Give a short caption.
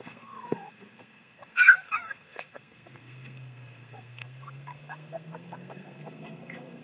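Brittany puppies whining and whimpering in short, high, wavering cries.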